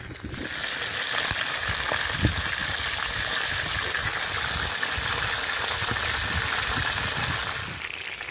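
Chicken wings shallow-frying in hot oil in a cast iron skillet: a steady sizzle that grows louder about half a second in and eases off near the end.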